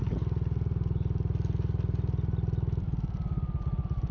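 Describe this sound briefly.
Motorcycle engine running while riding along, the engine note easing off and picking up again several times as the throttle changes.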